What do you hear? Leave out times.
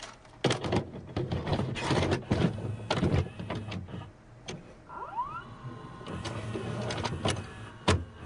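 Close handling noises: a run of sharp clicks, knocks and scrapes over a low hum.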